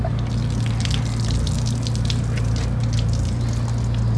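Water splashing and dripping as a soaked microfibre wash mitt is pulled from a bucket of soapy water and wiped on a car door, many small drips and splashes in quick succession from about half a second in. A steady low hum runs underneath.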